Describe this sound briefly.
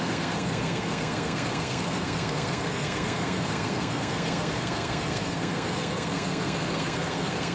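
Cat 140M3 motor grader's front blade, fitted with triangle-toothed bit boards, scraping along an ice-covered gravel road and shattering the ice: a loud, steady grinding noise over the grader's diesel engine.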